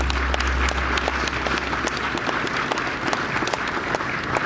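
Audience applauding, with a low hum from the sound system that cuts out about halfway through.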